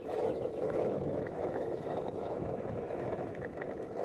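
Longboard wheels rolling steadily over asphalt.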